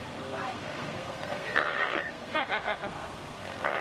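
A flock of lesser flamingos calling, with repeated nasal honks and chatter. The loudest burst comes about two seconds in.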